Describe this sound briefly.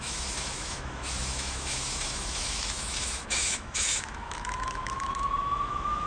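Aerosol spray paint can hissing in long sprays broken by short pauses, over a low pulsing rumble.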